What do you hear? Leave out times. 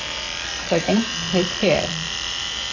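A corded electric pet hair clipper with a 6 mm guide comb running steadily at medium speed as it is passed through a Shih Tzu's coat. It gives an even, high-pitched motor buzz.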